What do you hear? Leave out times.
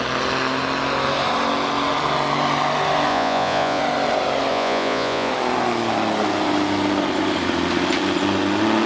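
Semi truck's diesel engine working hard under load while pulling a sled.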